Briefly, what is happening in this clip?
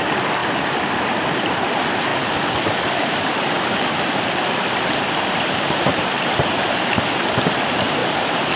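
Fast, shallow river rushing over stones: a steady, full hiss of water.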